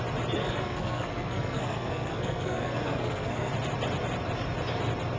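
Steady low hum with hiss and no speech: the room and recording noise of a lecture hall, where a slide projector is running.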